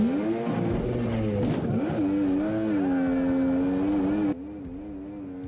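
Mini jet boat's engine running hard, its pitch dipping and climbing several times as the throttle changes, with water rushing under the aluminum hull. Past the middle the sound drops suddenly in level and turns duller.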